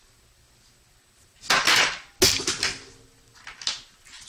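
Small plastic blind-figure capsule being twisted and snapped open: a short scrape, then one sharp plastic click with a brief ringing tone, and a couple of softer clicks after it.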